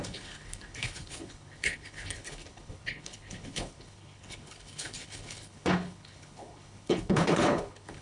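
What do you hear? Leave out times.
Kitchen knife working on a plastic cutting board as a whole fish is slit open and gutted: scattered light taps and scrapes.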